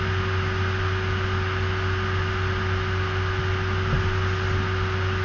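Steady electrical hum in the recording, with a constant mid-pitched tone over low hum and faint hiss.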